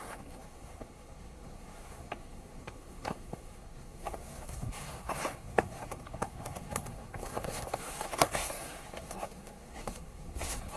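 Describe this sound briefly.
Plastic blister packaging and a flexible neck-mount phone holder being handled.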